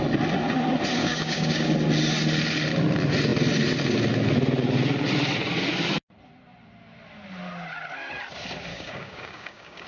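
Škoda Fabia R5 rally car at full throttle at high revs, sliding on gravel with loose stones spraying. About six seconds in the sound cuts off abruptly to a quieter stretch where an engine note rises again.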